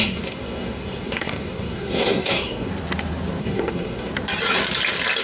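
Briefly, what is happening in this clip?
Makhana (fox nuts) being roasted in ghee in a metal kadhai.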